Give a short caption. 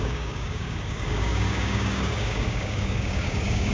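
Engines of classic cars and trucks running as they drive slowly past one after another, a steady low rumble whose sound changes abruptly several times, with crowd voices in the background.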